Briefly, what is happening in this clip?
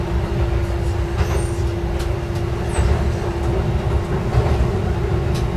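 KiHa 11 diesel railcar running along single track, heard from inside: a steady engine drone with a constant hum over the rumble of the wheels on the rails, and a few sharp clicks from the wheels on the track.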